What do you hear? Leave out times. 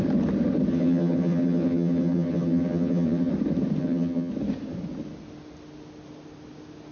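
A spinning turntable under a freshly poured acrylic canvas.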